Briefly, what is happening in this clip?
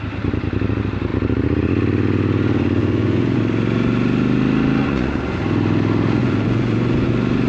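Triumph Scrambler 1200 XC's 1200 cc parallel-twin engine under way on a ride, its pitch rising as it accelerates, stepping down at gear changes and falling as it eases off.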